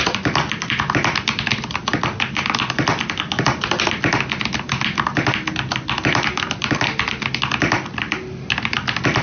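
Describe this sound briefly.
Fast, continuous typing on a Royal Kludge RK G68 65% mechanical keyboard with stock RK Brown tactile switches lubed with Krytox 205g0, PBT keycaps and a foam-filled, tape-modded case: a rapid, unbroken run of key strokes that pauses briefly a few times.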